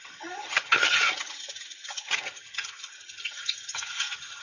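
Oil sizzling and crackling under a leftover rotli shallow-frying on an iron tawa, the rotli being fried crisp; the sizzle is loudest about half a second in.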